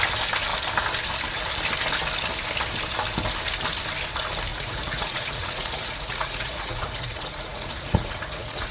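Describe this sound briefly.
A whole floured surf perch deep-frying in hot oil in a wok.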